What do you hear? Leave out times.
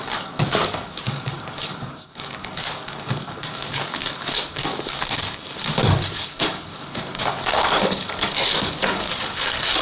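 Plastic shrink wrap being torn off trading card boxes and crumpled in the hand, with foil card packs rustling as they are handled, in irregular crinkling bursts with sharp crackles.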